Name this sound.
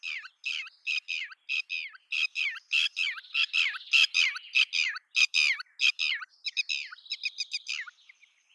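lapwing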